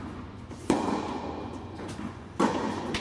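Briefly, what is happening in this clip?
Tennis rally.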